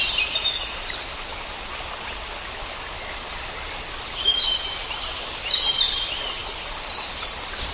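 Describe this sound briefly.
Outdoor nature ambience: birds chirping in short calls over a steady background hiss.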